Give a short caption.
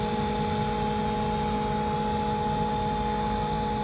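Steady electrical hum made of several unchanging tones over a low background hiss.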